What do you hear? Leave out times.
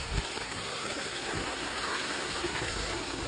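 Small mountain stream running over rocks, a steady trickling rush of water.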